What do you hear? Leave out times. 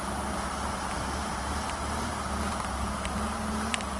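Vehicle engine running steadily at constant low revs while a car is loaded onto a tow truck's tilted bed.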